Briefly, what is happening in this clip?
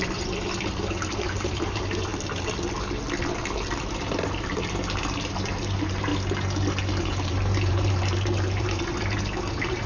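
Garden pond's dolphin statue fountain running, a steady splash and trickle of water falling back into the pond, with a steady low hum underneath.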